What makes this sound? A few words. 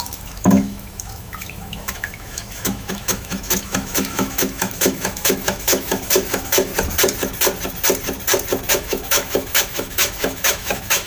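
mandoline slicer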